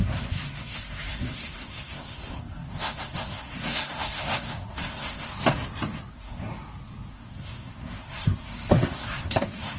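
Hands sliding and pressing a rope of bread dough along a floured wooden countertop: faint rubbing, with a few soft knocks in the second half.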